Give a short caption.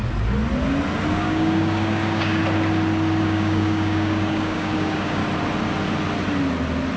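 Toyota 7FGU25 forklift's gasoline engine running.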